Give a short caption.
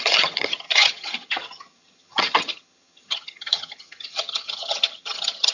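Foil Yu-Gi-Oh booster pack wrapper crinkling and tearing as it is handled and opened by hand.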